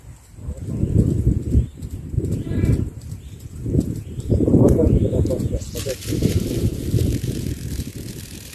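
Handline being cast from a hand-held spool: after the throw, the line hisses off the spool for about three seconds, over an uneven low rumble.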